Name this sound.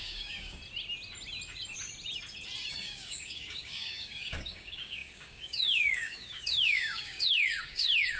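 rain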